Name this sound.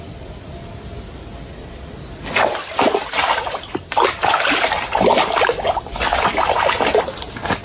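water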